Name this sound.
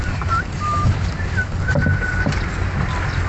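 bird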